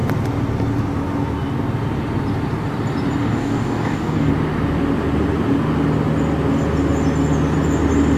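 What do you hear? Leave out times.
Irish Rail CAF diesel multiple unit pulling into a station, its underfloor diesel engines humming steadily and growing gradually louder as it draws in alongside the platform.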